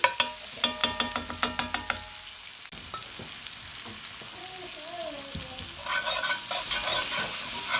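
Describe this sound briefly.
Butter and vegetables sizzling in a cast iron skillet while being stirred.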